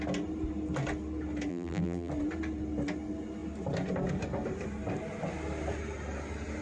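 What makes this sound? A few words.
excavator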